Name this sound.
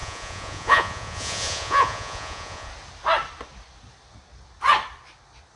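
dog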